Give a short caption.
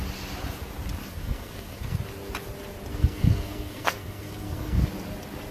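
Street sound recorded on the move along a sidewalk.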